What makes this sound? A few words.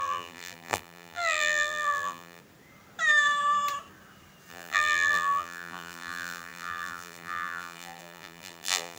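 cat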